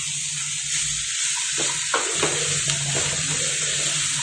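Chopped vegetables sizzling as they are stir-fried in a kadhai, with a steady hiss and a few knocks and scrapes of a wooden spatula against the pan in the middle.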